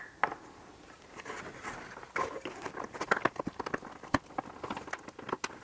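Irregular small clicks and taps of plastic parts being handled: a wire being worked out of a flimsy plastic clip on a removed rear bumper.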